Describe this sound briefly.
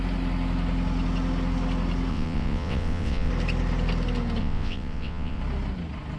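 Tractor diesel engine running steadily.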